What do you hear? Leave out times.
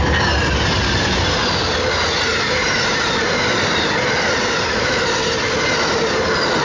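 Train rolling past, wheels clacking over the rail joints with steady wheel squeal.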